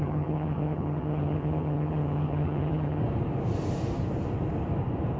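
Steady low rumble of road and engine noise inside a moving car's cabin, with a brief hiss about three and a half seconds in.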